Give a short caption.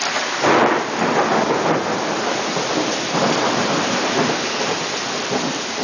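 Heavy rain pouring steadily.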